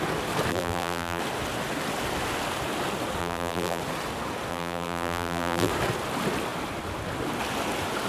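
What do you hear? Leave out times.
Small sea waves sloshing and lapping against shore rocks.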